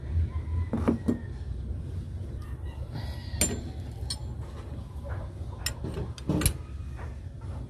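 Scattered metal clicks and clinks as steel parts are handled and clamped with vise-grip locking pliers, with two sharper knocks about three and a half and six and a half seconds in.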